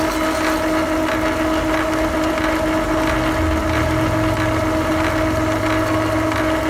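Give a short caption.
Epson L3150 ink-tank printer running its head-cleaning cycle. Its motors give a short whine and a few clicks.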